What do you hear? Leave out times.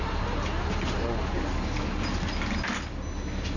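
A NABI transit bus's diesel engine idling steadily at a stop.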